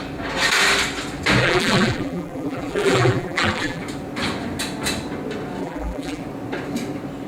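A few short knocks and scraping clatters, the loudest about one and a half seconds in, dying away into faint scattered ticks.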